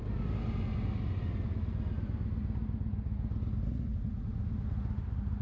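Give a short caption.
Motorcycle engine running steadily, its pitch drifting slowly up and down.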